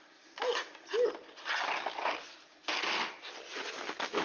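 Cardboard advent calendar box and treats being handled: a few short rustles and sharp clicks, the loudest rustle about two and a half seconds in and a quick run of clicks near the end.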